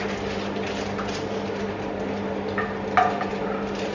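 A metal utensil scrapes and clinks lightly against a frying pan as food is served out onto plates, with one sharper clink about three seconds in. A steady low hum runs underneath.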